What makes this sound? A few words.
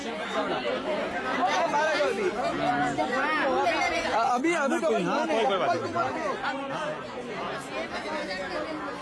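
crowd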